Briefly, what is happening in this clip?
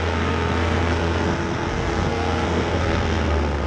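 Paramotor engine and propeller running steadily at high power.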